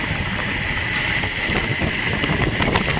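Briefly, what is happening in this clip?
Wind buffeting the microphone on a moving motorcycle, a constant low rushing over the bike's running, with a steady high whine throughout.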